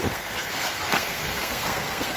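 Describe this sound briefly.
Strong gusty wind buffeting the microphone, with scattered short knocks and rustles through it.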